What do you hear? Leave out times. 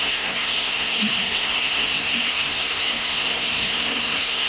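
Cordless drill motor running steadily as its bit bores into the metal body of a hydraulic brake lever, an even whine that holds the same pitch.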